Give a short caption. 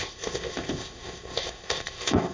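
Rubber heater-core hose being twisted and worked off a rusty coolant pipe with locking pliers and gloved hands: irregular clicks, creaks, scrapes and glove rustle.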